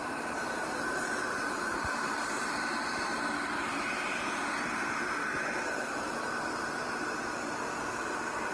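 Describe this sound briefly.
1950s Airway Sanitizor Model 66 canister vacuum cleaner running steadily, its motor giving a fairly quiet, even tone as the floor brush sucks across a floor.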